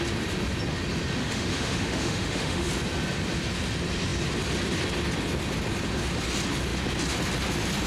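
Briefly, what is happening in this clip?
Freight train covered hopper cars rolling past close by: a steady rumble of steel wheels on the rails with clicking over the rail joints.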